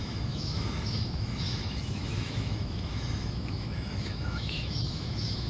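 Outdoor background ambience: a steady low noise with faint bird chirps now and then.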